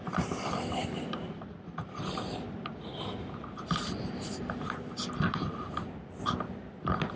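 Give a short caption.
Handling noise from a handheld camera carried while walking: irregular scratching and rubbing with scattered sharp clicks.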